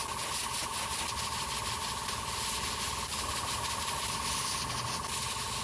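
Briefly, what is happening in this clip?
Gravity-feed airbrush spraying top coat: a hiss of air that swells and eases unevenly as the trigger is worked, over a steady whine.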